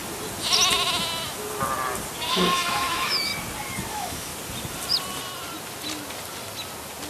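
A farm animal bleating, two wavering calls about a second and a half apart, with weaker bleats later. Short high chick peeps come in between.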